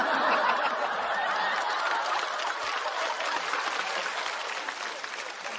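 Studio audience applauding and laughing in response to a punchline. The applause swells quickly at the start, then slowly tapers off.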